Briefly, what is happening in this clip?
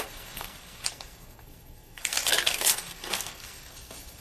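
Rustling and crinkling as a handbag is opened and a stiff paper talisman is handled, in three clusters of short bursts.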